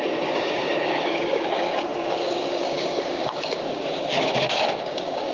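Food vending machine dispensing a boxed two-serving soba order. Its mechanism runs with a steady hum for a couple of seconds, then clicks and clunks about four seconds in as the package arrives and the delivery flap is opened.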